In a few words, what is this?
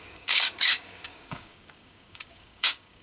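pistol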